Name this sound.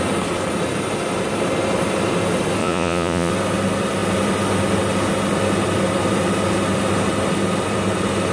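lathe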